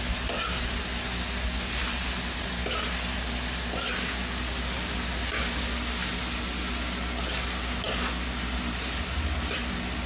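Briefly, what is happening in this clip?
Diced pork offal sizzling as it sautés in a wide metal pan, stirred with a metal spoon that scrapes and clinks against the pan at irregular moments.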